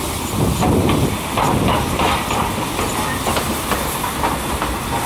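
DT650-class steam locomotive DT668 rolling slowly past at close range, its wheels clacking over rail joints in an uneven string of knocks over a rumble, loudest about a second in, with steam hissing.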